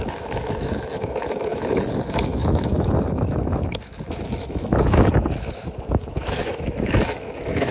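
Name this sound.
wind noise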